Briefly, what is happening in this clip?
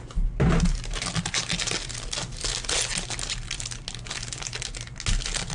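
Plastic wrapping crinkling and tearing as a pack of baseball trading cards is opened by hand, with a few knocks from the packaging being handled.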